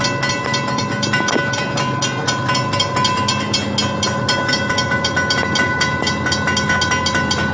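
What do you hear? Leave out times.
Railroad grade-crossing warning bell ringing rapidly in an even rhythm, the signal that the crossing is activated for an approaching train.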